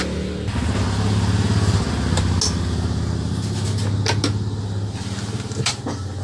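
12-inch Miyako desk fan's motor and blades running with a low hum that slowly dies away, the fan winding down. A few sharp clicks come through it, the loudest about two and a half seconds in.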